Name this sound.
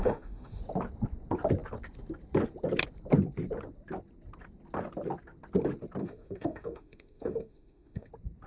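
water lapping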